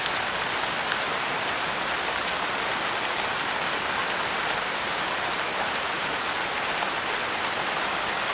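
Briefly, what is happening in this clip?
Steady rain falling, an even hiss with a few faint drop ticks scattered through it.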